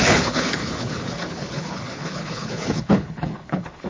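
Sled sliding fast down an ice track: a steady rumbling rush of runners on ice, with a few sharp knocks near the end.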